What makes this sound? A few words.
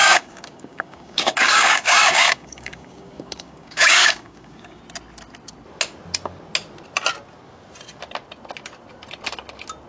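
cordless drill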